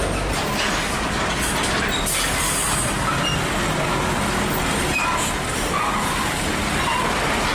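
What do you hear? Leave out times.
Diesel container trucks' engines running as they pull past close by, over steady road-traffic noise.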